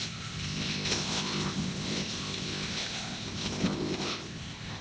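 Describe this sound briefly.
Motocross dirt bike engines running and revving, rising and falling in pitch.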